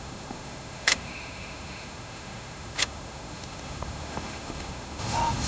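Two single shutter clicks from a Canon EOS 7D Mark II DSLR, about two seconds apart, each a short sharp click. Soft rustling rises near the end.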